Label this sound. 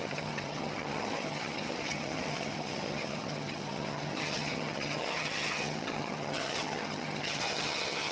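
workshop ambience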